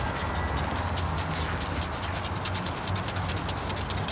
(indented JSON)
{
  "title": "Rijeka, Croatia, Natural History Museum - Natural History Museum 01",
  "date": "2013-04-01 17:05:00",
  "latitude": "45.33",
  "longitude": "14.44",
  "altitude": "35",
  "timezone": "Europe/Zagreb"
}